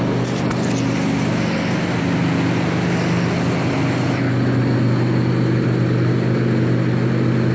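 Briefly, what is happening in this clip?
Subaru EZ30 3.0-litre flat-six running in a Factory Five 818 on a chassis dyno.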